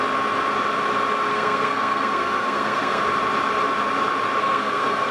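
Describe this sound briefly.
Lodge & Shipley engine lathe running at low speed while a carbide-insert boring bar takes a light, dry cut in the rough cast-iron hub of a flat belt pulley.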